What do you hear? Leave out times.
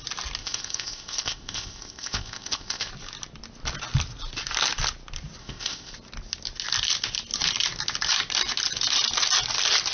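Foil wrappers of 2017 Panini Playoff football card packs being torn open and crinkled by hand, in repeated spells of tearing and rustling with short pauses between packs.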